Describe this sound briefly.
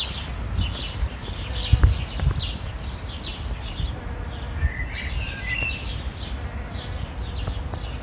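Wild birds singing and chirping in quick high phrases.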